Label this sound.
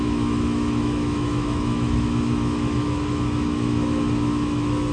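machine hum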